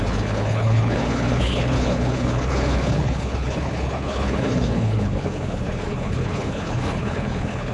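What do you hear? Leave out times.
Motor vehicle engine running under way, with road and traffic noise.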